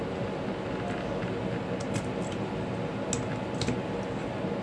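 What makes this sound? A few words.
screw and washers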